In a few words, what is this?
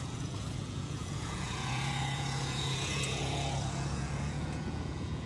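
quad bike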